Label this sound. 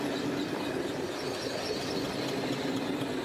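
train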